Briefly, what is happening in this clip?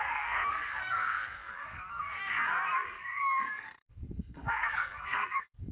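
A dog whining and yelping with high, wavering cries, in three stretches broken by brief gaps.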